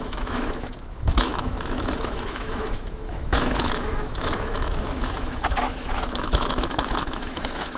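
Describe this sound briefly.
Ibis Ripmo mountain bike's tyres rolling over a dirt singletrack, a steady rushing noise with a few sharp knocks and rattles as the bike hits bumps.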